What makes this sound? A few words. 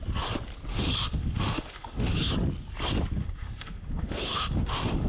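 footsteps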